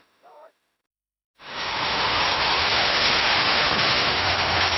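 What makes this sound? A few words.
rustling leaves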